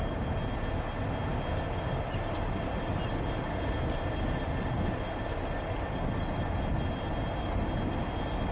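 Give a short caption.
Railway locomotives running in a yard: a steady engine hum with a few faint steady high tones, unchanging throughout.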